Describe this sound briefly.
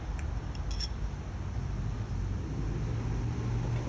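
Steel transmission parts clinking and tapping against each other and the cast-iron case as the high/low shift fork and detent tube are worked loose with a metal rod.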